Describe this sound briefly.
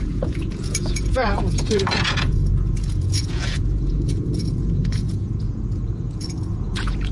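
Mixed sounds in the boat.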